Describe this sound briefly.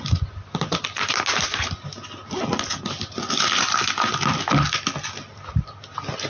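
A cardboard parcel being opened: scissors cutting through packing tape and cardboard, with tape tearing and the box rustling, in about eight separate bursts.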